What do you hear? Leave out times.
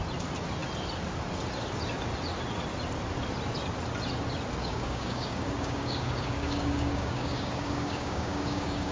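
Small birds chirping, short high chirps repeating all through, over the steady hiss of a light breeze in the leaves.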